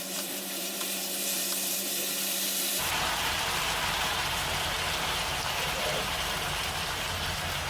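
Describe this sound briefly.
Chicken and onion curry sizzling in a nonstick frying pan.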